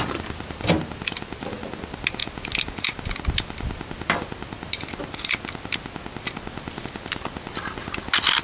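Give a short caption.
Smith & Wesson M&P15 AR-15 rifle being handled: a dozen or so scattered sharp clicks and clacks.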